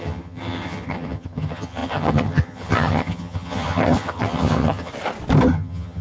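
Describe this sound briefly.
Footsteps, rustling and knocks as someone pushes past a plastic tarp and steps into a small log hut.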